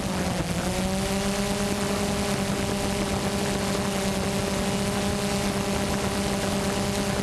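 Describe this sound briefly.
DJI Phantom quadcopter's electric motors and propellers whining steadily in flight over a constant hiss, picked up close by the on-board camera.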